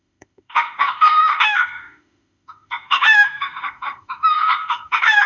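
Hen clucking in two bouts of quick, repeated clucks: a short one about a second in, then a longer run from about three seconds in.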